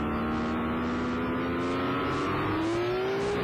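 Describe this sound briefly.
Kawasaki KH-500's two-stroke inline-triple engine heard on board under hard riding, its pitch climbing under throttle and dropping back again several times.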